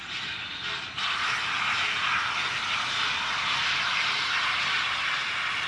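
1923 ALCO 0-6-0 steam locomotive hissing steam: softer, uneven hissing at first, then a loud steady hiss starts suddenly about one and a half seconds in and holds.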